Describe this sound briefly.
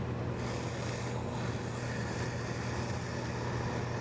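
Water from a garden hose wand pouring into a plastic 5-gallon bucket, topping up fertilizer solution: a steady rush of water with a low, steady hum under it.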